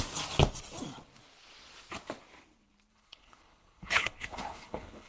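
Cardboard box lid being pulled off and handled: crackling, scraping cardboard with a sharp knock about half a second in, a brief lull, then more rustling and clicks.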